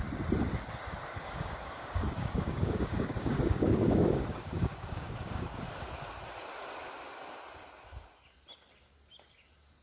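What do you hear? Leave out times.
Wind buffeting the microphone in irregular low gusts over a faint, steady outdoor background.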